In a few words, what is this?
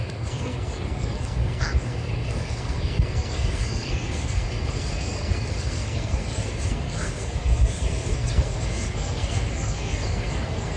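horse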